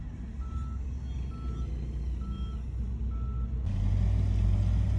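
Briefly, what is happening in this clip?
Heavy diesel earthmoving machinery running.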